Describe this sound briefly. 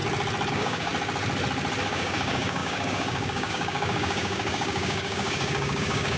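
Small single-cylinder diesel engine running steadily under load, driving a waste-sorting machine's rotating drum, with clicks and rattles now and then as the waste is churned and sifted inside.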